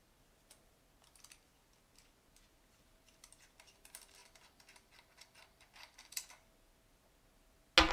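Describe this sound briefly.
Small metal clicks and scrapes as a 7 mm Allen key works the muzzle end piece off a Weihrauch HW97 air rifle.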